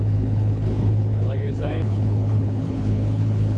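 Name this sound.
airplane engine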